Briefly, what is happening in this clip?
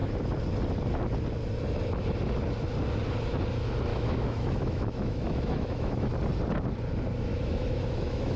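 Kawasaki Ninja 500R's parallel-twin engine running at steady revs under way, with wind rushing over the microphone.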